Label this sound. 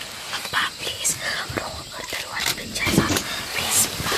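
whispering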